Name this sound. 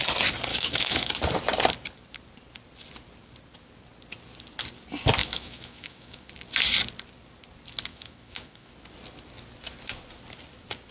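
tape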